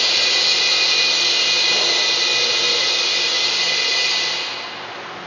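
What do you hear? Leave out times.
Steady loud hiss of rushing compressed air from the pneumatic debris cannon.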